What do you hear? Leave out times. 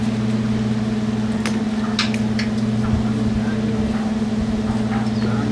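Steady low mechanical hum.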